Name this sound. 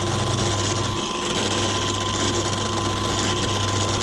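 drill press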